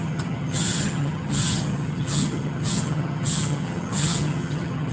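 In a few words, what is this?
footsteps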